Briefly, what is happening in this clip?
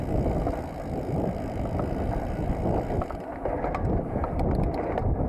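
Mountain bike ridden over dirt singletrack, heard from a camera mounted on its handlebars: steady tyre noise with the frame and parts rattling.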